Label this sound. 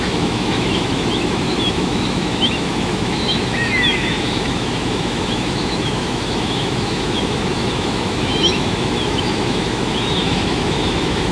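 birds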